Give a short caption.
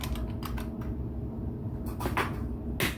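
Eggs being cracked and added to raw ground beef: a few light shell clicks and taps.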